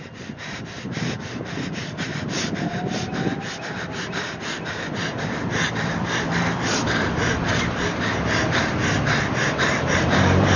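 A person panting hard, quick noisy breaths about three or four a second, fading in from silence and growing steadily louder over a low rumble.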